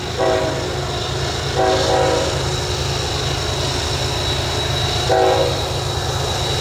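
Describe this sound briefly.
GE ET44AC and ES44AC diesel locomotives working slowly uphill under load, with a steady low engine rumble.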